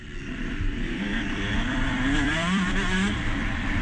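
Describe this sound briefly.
Motocross bike engine heard onboard, revving up in pitch and dropping back again and again, with a few sharp knocks.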